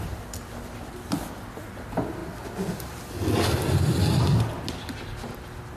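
A windshield-removal tool being handled and positioned against the glass: a few light clicks and knocks, with a longer rubbing noise lasting about a second, starting about three and a half seconds in.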